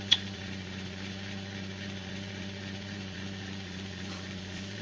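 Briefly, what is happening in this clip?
A steady low machine hum with a handful of sharp clicks scattered through it.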